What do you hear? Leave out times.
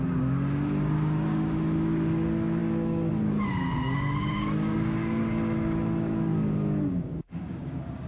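Nissan 350Z drifting, heard from inside the cabin.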